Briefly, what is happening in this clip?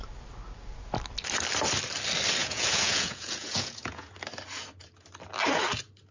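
Plastic takeout food container being opened by hand: the thin plastic lid and wrapping crinkle, tear and scrape.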